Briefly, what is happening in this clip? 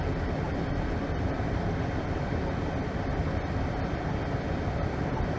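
Steady low rumble and hiss inside an Airbus A320 cockpit while it is pushed back for engine start, holding an even level throughout.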